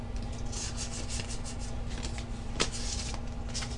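A stack of Pokémon trading cards being handled, the cards sliding and rubbing against one another in short, repeated swishes. There is one sharper click a little before three seconds in.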